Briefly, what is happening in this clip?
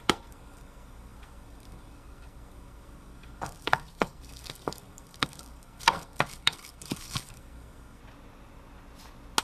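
Wooden spoon knocking, tapping and scraping against a glass mug as boiled egg and crab stick pieces are mashed and stirred into a sauce. The clinks are irregular.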